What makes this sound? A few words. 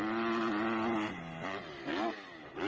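dirt bike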